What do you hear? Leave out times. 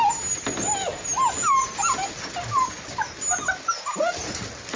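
A litter of seven-week-old Australian Labradoodle puppies whining and whimpering, many short high squeaks overlapping one another.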